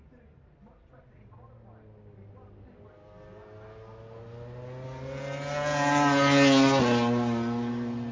Silverstone Circuit, Towcester, UK - british motorcycle grand prix 2021 ... moto grand prix ...
moto grand prix free practice three ... copse corner ... olympus ls 14 integral mics ...
England, United Kingdom, 28 August 2021, 09:50